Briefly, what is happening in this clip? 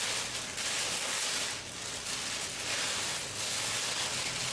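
Crinkling and rustling of crumpled gift wrapping paper being pulled apart by hand, in irregular bursts as a present is unwrapped.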